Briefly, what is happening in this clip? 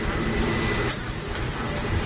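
Loud, steady rumbling drone of a busy street-food stall.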